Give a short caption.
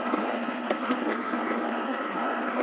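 HO scale model train running along the track, heard from a camera riding on it: a steady whir of the small motor, gearing and wheels on rail, with a thin steady whine and a few faint clicks.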